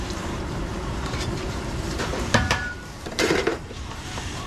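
Steady commercial-kitchen hum, with a sharp metallic clink that rings briefly about two and a half seconds in and a short clatter of dishware just after, as a rice bowl is ladled and set down on the prep counter.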